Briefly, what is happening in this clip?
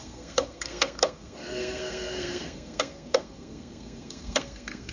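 Small clicks of a power mirror switch and its wiring being handled.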